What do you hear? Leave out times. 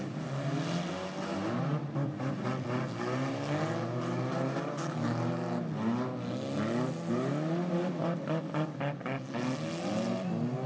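Engines of several old passenger cars racing on a dirt figure-8 track, revving up and easing off over one another, so the pitches keep rising and falling.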